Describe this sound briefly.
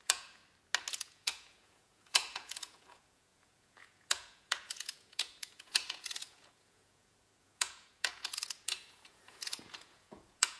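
Ratcheting torque wrench clicking in quick runs as the main bearing cap bolts of a BMW M52 engine block are run down and tightened to their first 20 Nm stage, with short pauses between bolts.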